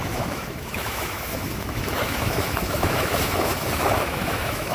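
Wind buffeting the microphone, with small waves lapping at a pebble lakeshore.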